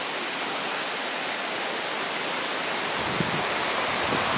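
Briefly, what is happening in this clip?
Water rushing down a concrete spillway channel, a steady white-water rush.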